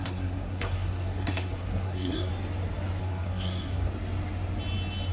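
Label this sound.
spatula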